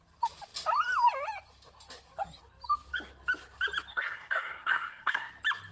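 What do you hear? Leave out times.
Belgian Malinois barking and yelping in rapid runs of short, high calls, with some bending, whining calls among them.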